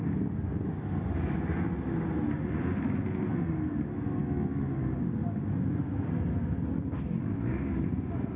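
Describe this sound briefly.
Many motorcycle engines running together as a group of bikes rolls past, their notes rising and falling with throttle.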